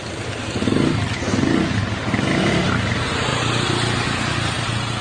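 Pigs grunting in short irregular bursts during the first few seconds, over a steady low engine hum.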